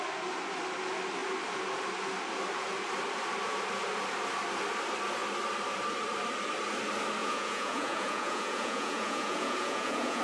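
Saikyō Line 205 series electric commuter train running, heard from inside the carriage: steady rolling noise under a motor and gear whine that rises slowly in pitch.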